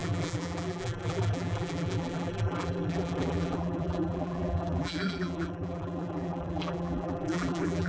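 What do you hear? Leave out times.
A pot of soup with vermicelli boiling on a stove, a steady hiss and low hum.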